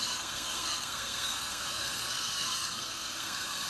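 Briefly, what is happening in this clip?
Handheld angle grinder grinding steel: a steady, high hissing grind with no pauses.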